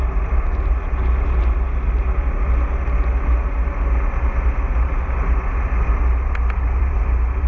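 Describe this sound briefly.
Steady wind rumble on the action camera's microphone, with tyre and frame noise from a mountain bike being ridden.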